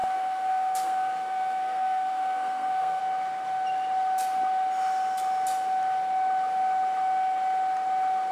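Standing diesel locomotive running with a steady, unchanging high whine, with several short hisses.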